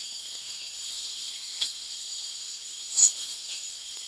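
Outdoor summer ambience: insects trill steadily and high, a short bird chirp comes near the end, and faint pops and crackles come from the charcoal chimney starter burning.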